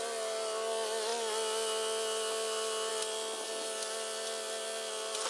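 Yanmar B22 mini excavator running under load as it climbs onto a truck, giving a steady, high mechanical whine with a slight wobble in pitch.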